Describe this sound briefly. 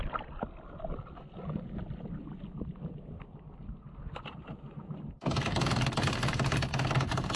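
Steady noise on the deck of a small outrigger fishing boat at sea.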